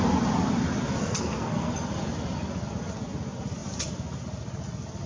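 A steady low motor rumble, like an engine running, slowly fading, with two sharp clicks about a second and a half and four seconds in.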